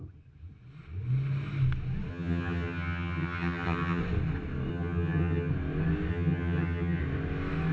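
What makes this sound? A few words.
car engine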